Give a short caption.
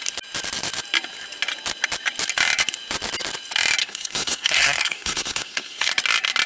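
Electric welding arc crackling as a steel repair patch is butt-welded into a car's rusted boot floor. It runs in a string of short bursts.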